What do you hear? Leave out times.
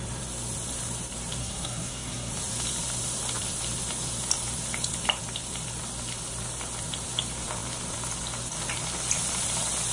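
Crumb-coated hotdog rolls frying in hot oil, a steady sizzle.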